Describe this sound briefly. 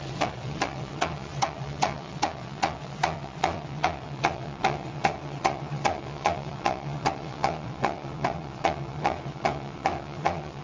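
Crinkle paper shredder machine running.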